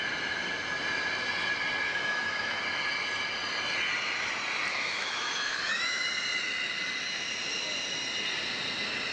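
Electric motor and gear whine of an RC model car over steady hall noise, the whine rising in pitch about five and a half seconds in as the car speeds up.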